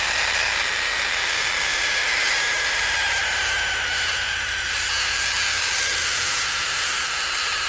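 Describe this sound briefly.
Electric arc between graphite electrodes run on 36 V from three 12 V lead-acid batteries in series. It begins as a string of sharp crackling bursts as the arc strikes and breaks.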